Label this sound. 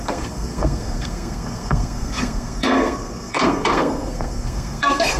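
frying pan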